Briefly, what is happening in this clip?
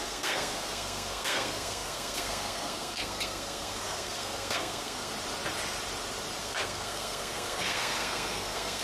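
Mallet blows on a steel boltless rivet shelving frame, knocking a beam's rivets down into the keyhole slots of an upright.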